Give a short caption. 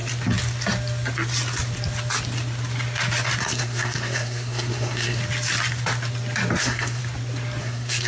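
Three-and-a-half-week-old puppies playing on puppy pads: small paws pattering and scratching, with soft whimpers.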